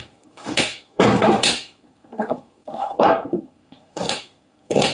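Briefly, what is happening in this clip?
Knife chopping strawberries on a cutting board: a quick, uneven run of sharp taps.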